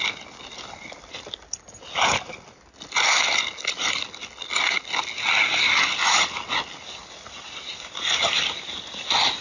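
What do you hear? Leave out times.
Nylon tent fabric and camping gear being handled.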